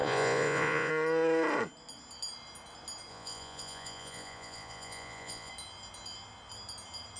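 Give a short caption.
Cowbells on grazing cattle clanking and ringing without a break, a jumble of overlapping bell tones.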